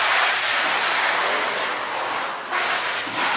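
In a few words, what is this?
putty knife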